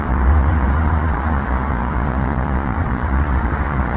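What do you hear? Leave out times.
Steady outdoor background noise with a low rumble.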